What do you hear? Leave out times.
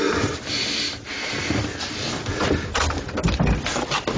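A person breathing hard in loud gasps and pants, long heaving breaths giving way to shorter chopped ones.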